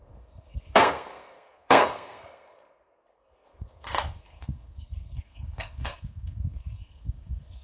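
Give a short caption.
Sig Sauer P226 pistol shots.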